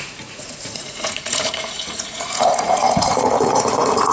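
Hot water poured from a glass jug into a porcelain teapot. The stream is faint at first and grows louder about two and a half seconds in as it splashes into the pot.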